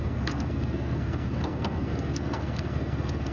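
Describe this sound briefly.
A vehicle engine idling steadily, with a ratchet strap being worked over it.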